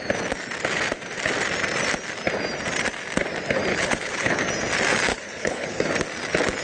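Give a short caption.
Consumer fireworks going off on all sides: a dense, irregular run of bangs and cracks from bursting aerial shells, with several high whistles falling in pitch.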